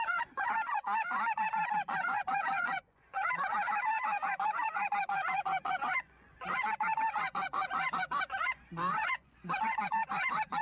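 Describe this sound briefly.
A large flock of geese honking, a dense chorus of many overlapping calls, broken off briefly a few times.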